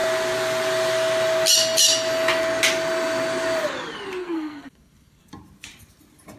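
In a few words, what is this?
vacuum cleaner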